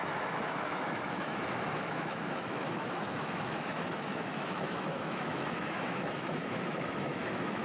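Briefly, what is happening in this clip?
Freight train of tank wagons rolling past on the rails, the wheels clattering over the rail joints with scattered clicks. It fades steadily as the train draws away.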